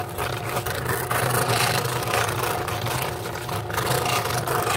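Scroll saw running at its slowest speed, a fine No. 3 blade cutting slowly through acrylic sheet: a quiet, steady rasp over a low motor hum.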